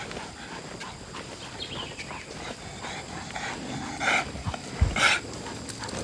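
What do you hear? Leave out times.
Leashed hunting dogs being walked along a dirt track, with footsteps and the dogs' movement.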